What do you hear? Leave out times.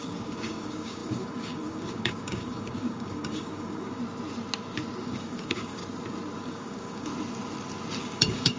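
Raw shrimp, squid and shellfish sizzling in a nonstick frying pan of fried red curry paste while being stir-fried with a silicone spatula.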